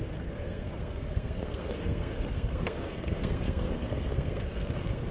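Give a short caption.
1982 Tomos A3MS moped's single-cylinder two-stroke engine running under way, heard as a steady low rumble mixed with road and wind noise.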